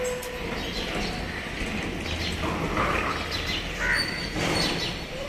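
Birds chirping in short, scattered calls over steady background noise.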